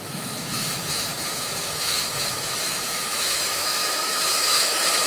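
Kyosho Blizzard SR radio-controlled snowcat's electric drive running, with a hiss and a faint steady whine as its tracks churn through snow, growing steadily louder as it approaches.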